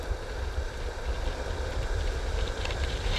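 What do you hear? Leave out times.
Wind buffeting the microphone over the steady roar of skateboard wheels rolling fast on asphalt during a downhill run.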